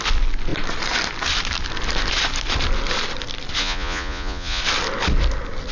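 Two-part epoxy repair compound being stirred and scraped around a thin plastic container. The plastic crinkles and rustles, with a couple of sharp knocks, one near the start and one about five seconds in.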